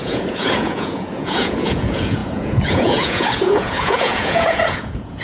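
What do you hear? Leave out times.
Radio-controlled monster trucks driven hard on a dirt track: motors whining up and down in bursts as the throttle is worked, with tires scrabbling over the dirt.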